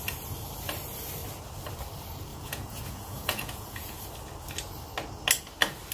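Hand tool clicking and tapping on the clutch cover bolts of a BMW K1200 engine as they are undone: sharp, irregular clicks, the loudest a little before and just after five and a half seconds in.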